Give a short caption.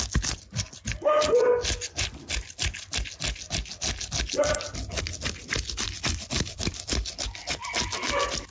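A knife scraping the scales off a large grass carp on a wooden board.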